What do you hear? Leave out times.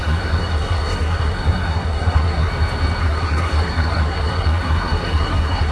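Diesel-electric freight locomotives standing at idle: a steady low rumble with several steady high whining tones over it, and wind buffeting the microphone.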